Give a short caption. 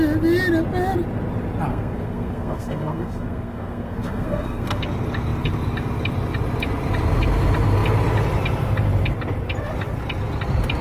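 Cab of a Volvo semi-truck under way: the diesel engine and road noise run steadily.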